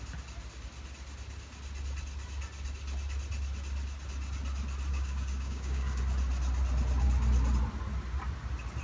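Graphite pencil shading on drawing paper: a soft, continuous scratching that grows louder over several seconds, over a low rumble, both stopping about seven and a half seconds in.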